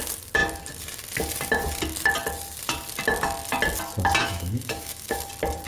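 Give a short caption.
Broken cardamom pods sizzling as they fry in hot ghee in a stainless steel pan. A spatula stirs them, scraping and clinking against the metal pan.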